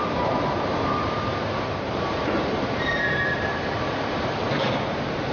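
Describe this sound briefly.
KUKA industrial robot arms at work on a car body.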